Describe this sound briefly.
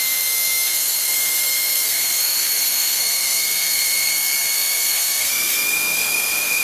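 JetJoe 1400 model jet turbine engine running, a loud whine over a steady roar.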